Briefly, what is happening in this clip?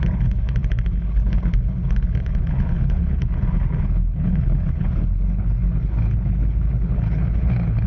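ATV engine running steadily as the quad rides over bare slickrock, with a constant heavy low rumble.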